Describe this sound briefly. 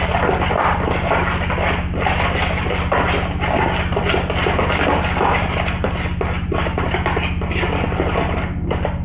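Metal spoon beating eggs and ground seasoning in a plastic bowl: quick, uneven clacking and scraping against the bowl.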